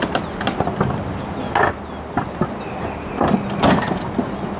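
Sharp wooden knocks and clatter from the boards of a wooden plank rail cart being handled: the loudest about two seconds in, and twice more between three and four seconds.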